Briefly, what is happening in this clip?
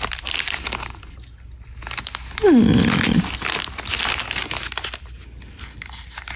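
Packaging crinkling and rustling in three bouts, with many small clicks, as it is handled and opened.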